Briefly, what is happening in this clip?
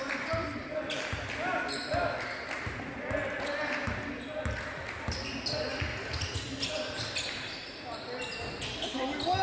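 Basketball dribbling and sneakers squeaking on a hardwood gym floor during play, with players' and spectators' voices echoing in a large hall.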